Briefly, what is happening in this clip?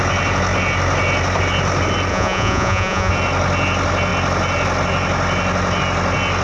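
Caterpillar D3C crawler dozer's diesel engine idling steadily.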